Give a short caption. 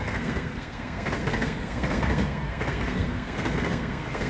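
Freight train of container wagons running past close by, a steady noise of rolling wheels with irregular clatter over the rail joints.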